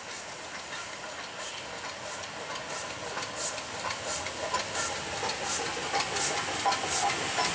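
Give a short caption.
LMS Class 5MT 4-6-0 steam locomotive running slowly past with a steady hiss of escaping steam, growing louder as it approaches.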